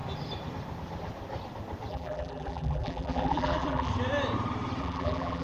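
A motor vehicle engine running steadily close by, a low even drone, with voices and street noise joining in from about halfway through. A brief sharp knock comes right at the start.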